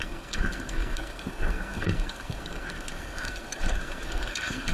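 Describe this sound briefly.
Wheels rolling fast over asphalt on a downhill run: a continuous rough rumble with a steady higher hum, broken by many scattered clicks and knocks.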